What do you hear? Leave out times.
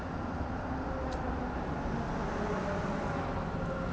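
A large vehicle's low rumble growing steadily louder as it draws near, with a few higher whining tones drifting in pitch over it.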